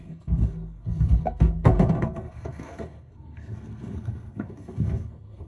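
Irregular knocks, scuffs and rustles of hands sweeping dry jicama peelings and moving a plastic bowl on a metal sink counter close to the microphone, loudest about one and a half seconds in.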